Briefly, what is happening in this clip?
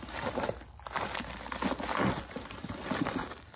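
Plastic shipping wrap crinkling and crackling as a boxed iPad Pro is pulled out of it.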